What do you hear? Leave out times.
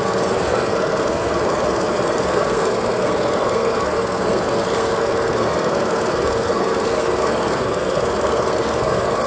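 Old Super 8 film camera running, a steady mechanical rattle with a constant whirring hum.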